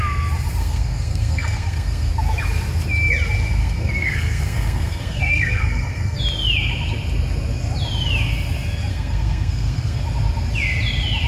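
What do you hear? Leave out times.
A bird calling faintly.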